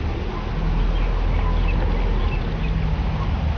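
Low, uneven rumble on the microphone, with a few faint, short bird chirps above it; no firecracker goes off.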